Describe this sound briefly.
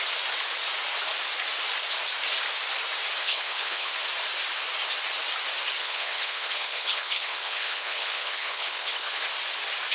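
Steady rain shower falling, an even wash of rain with many individual drops ticking sharply on nearby surfaces.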